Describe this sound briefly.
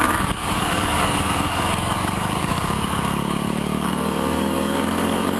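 Motorcycle engine under way, accelerating through the gears: its pitch climbs, drops back at each shift and climbs again, over and over.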